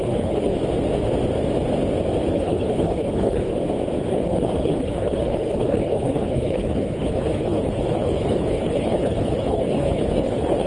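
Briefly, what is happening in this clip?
Steady, loud rush of wind on the microphone mixed with the roll of longboard wheels on asphalt during a fast downhill run, unbroken throughout.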